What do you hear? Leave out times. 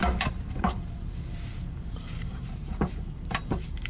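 Hand tools clicking and knocking on metal under the car as the oil pan is worked loose.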